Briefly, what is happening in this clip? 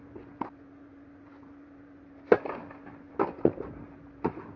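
Tennis rallies in an indoor hall.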